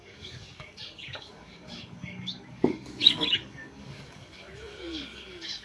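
Small pet parrots chirping in short calls around their cages, with a sharp knock about halfway through and a louder burst of chirping just after it.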